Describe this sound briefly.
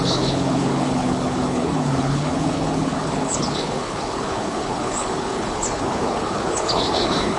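Small birds calling.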